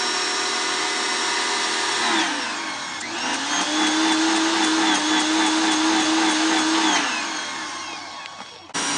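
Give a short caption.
Electric pressure washer running: a steady motor whine over the hiss of the spray.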